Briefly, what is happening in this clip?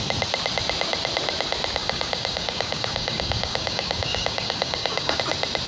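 Audio output of a handheld RF meter.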